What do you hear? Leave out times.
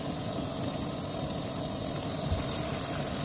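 Flour-coated anchovies deep-frying in hot oil in an aluminium pan: a steady, even sizzle and bubbling.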